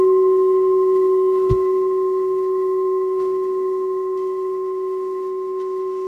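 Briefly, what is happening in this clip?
One long ringing tone with a few fainter higher overtones, held and slowly fading away.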